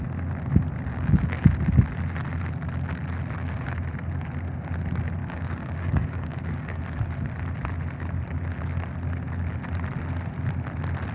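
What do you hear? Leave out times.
Steady rain falling on an umbrella held over the microphone.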